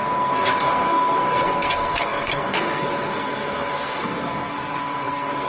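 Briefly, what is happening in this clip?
Assembly-plant floor ambience: a steady hiss.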